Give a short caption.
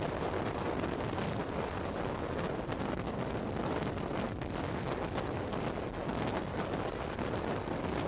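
Steady wind and road noise from a moving vehicle, with wind buffeting the microphone.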